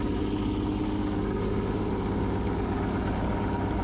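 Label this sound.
race car engine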